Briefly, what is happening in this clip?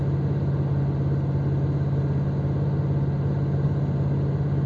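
1982 GMC crew cab's 350 small-block Chevy V8 running, heard at the tailpipe.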